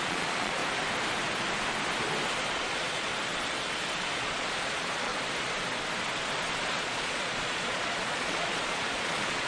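Torrential rain falling in big, heavy drops: a steady, dense hiss that does not let up.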